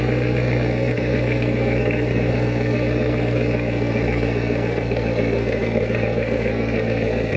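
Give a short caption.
Chevrolet C7 Corvette Z06's supercharged 6.2-litre LT4 V8 running steadily through its quad exhaust just after a cold start.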